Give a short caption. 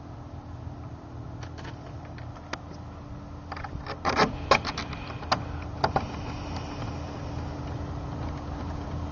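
Two short bursts of metallic clicking and rattling from a deadbolt lock being handled, a key pushed into the lock cylinder and worked.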